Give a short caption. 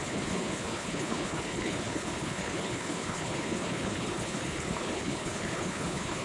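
Steady, unbroken rush of powerful water, an even hiss and rumble with no breaks or changes.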